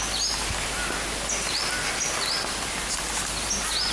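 Steady outdoor background hiss with small birds chirping in short, high calls that come in little clusters several times, plus a few faint clicks.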